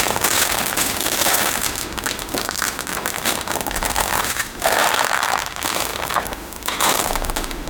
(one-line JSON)
{"title": "Seraing, Belgium - Dead painting", "date": "2017-10-29 14:30:00", "description": "Into a huge abandoned factory, the floor tile is coated with dead painting, coming from the walls and the ceiling. It makes a lot of scales. I'm walking on it.", "latitude": "50.60", "longitude": "5.54", "altitude": "79", "timezone": "Europe/Brussels"}